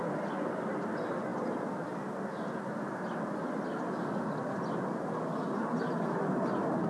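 Steady distant jet noise from the Frecce Tricolori's Aermacchi MB-339 jets, with faint high bird chirps now and then.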